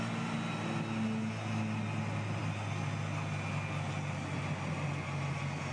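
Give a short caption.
Classic Mini's engine driving along, with the high whine of its straight-cut drop gears over the engine note, the whine sliding up and down in pitch with road speed, heard from inside the cabin.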